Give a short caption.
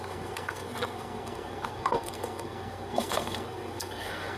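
Scattered light clicks and knocks of gloved hands working a resin casting out of a flexible silicone mold.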